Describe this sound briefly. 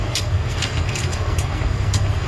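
Scattered light plastic clicks and taps as a laptop's casing and display hinges are handled and worked loose, over a steady low hum.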